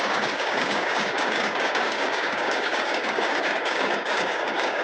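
Steady mechanical hum and hiss with a faint high whine.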